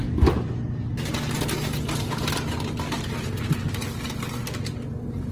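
An oven door is shut with a single sharp knock about half a second in. Then a plastic bag of shredded mozzarella crinkles and rustles for several seconds as it is handled and opened.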